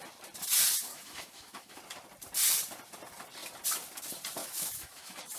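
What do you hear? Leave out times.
A flock of chickens clucking and scratching about while feeding, with several short, sharper rustles standing out.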